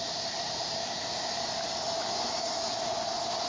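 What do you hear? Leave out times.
Daytime summer chorus of cicadas: a steady, high, pulsing buzz.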